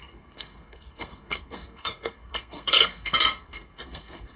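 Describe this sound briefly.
Metal chopsticks and a metal spoon clinking and scraping against a porcelain bowl, in sharp clicks spaced irregularly with a few louder ones, with chewing between.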